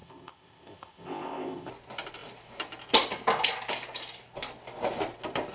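Irregular sharp clicks and clatter of plastic Lego bricks being pulled apart and set down on a wooden table, with a cluster of the loudest clicks about three to three and a half seconds in.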